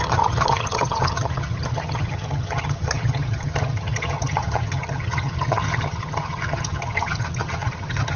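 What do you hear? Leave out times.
Single-serve pod coffee brewer dispensing a thin stream of coffee into a stainless steel mug, the liquid trickling and splashing into the filling cup over a steady low hum.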